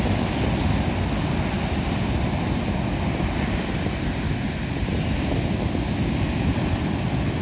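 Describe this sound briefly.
Rough surf breaking and washing up a sandy beach, a steady rushing noise, with wind buffeting the microphone as a low rumble underneath.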